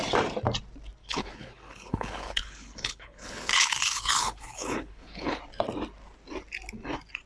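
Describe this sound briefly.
Close-up chewing and crunching of food with bites into crisp puffed snacks.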